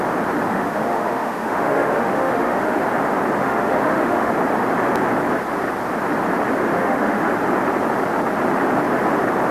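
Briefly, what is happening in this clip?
Steady, dull rushing jet-aircraft noise with no distinct engine tone, cut off above the mid range as on an old recording.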